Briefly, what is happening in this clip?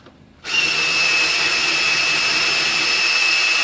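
Cordless drill driving a Ford V8's oil pump through the distributor hole with an oil-pump priming tool.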